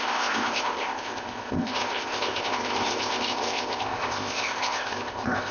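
Wooden spoon stirring boiling caramel sauce in a stainless steel pot, the sauce bubbling and crackling, with two louder knocks of the spoon against the pot, about two seconds in and near the end. A steady low hum runs underneath.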